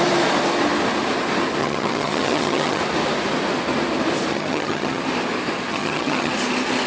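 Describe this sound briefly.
Dennis Dart single-deck bus's diesel engine running close by as the bus moves off, with street traffic noise.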